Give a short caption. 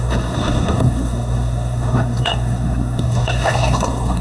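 Espresso cups and dishes clinking a few times, with faint dripping liquid, over a steady low hum.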